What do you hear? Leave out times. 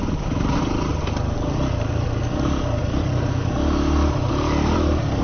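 Yamaha WR250R dual-sport motorcycle's 250 cc single-cylinder four-stroke engine running under way, its pitch rising and falling as the throttle is opened and closed.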